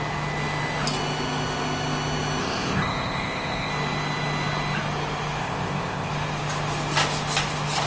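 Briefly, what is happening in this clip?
Creality Ender-3 3D printer running.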